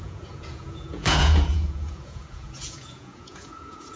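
A door shutting with a single sharp thud about a second in, followed by a short low rumble.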